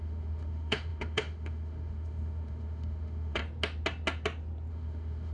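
Sharp hard-plastic clicks and taps from handling a sleeved trading card against a clear acrylic card stand: two clicks about half a second in, then a quick run of five about three and a half seconds in, over a steady low hum.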